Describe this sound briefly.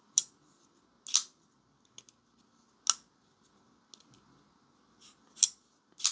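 CJRB Scoria folding pocket knife being worked by hand.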